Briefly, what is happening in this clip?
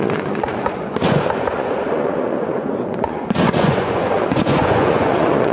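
Aerial firework shells bursting in a dense barrage of bangs and crackle.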